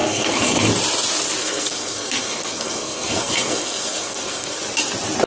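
A steel spoon stirring and scraping through chicken biryani rice in an aluminium pot, over a steady sizzle from the pot on the heat. The sound cuts off suddenly near the end.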